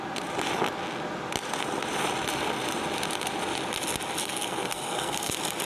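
Aluminum stick-welding arc with a 4043 aluminum electrode, struck right at the start and then burning with a steady crackle full of sharp pops and clicks.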